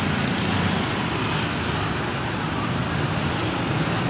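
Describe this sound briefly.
Steady street traffic, motorbikes and scooters running past with a continuous low engine hum.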